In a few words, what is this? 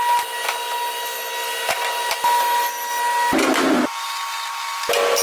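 table saw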